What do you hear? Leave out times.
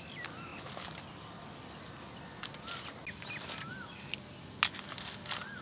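Outdoor birdsong: birds calling with short whistled notes and small rising-and-falling calls, over a few sharp clicks.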